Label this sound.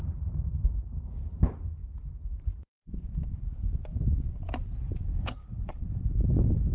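launcher gunshot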